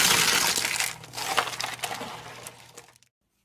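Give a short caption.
Hands crushing a packed mound of dry, curled soap shavings, a dense crackling crunch.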